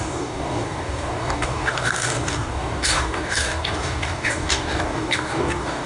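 Close-up chewing of battered, deep-fried coconut worms (palm weevil larvae): faint crisp crunches, with scattered sharp cracks of the fried crust from about one and a half seconds in.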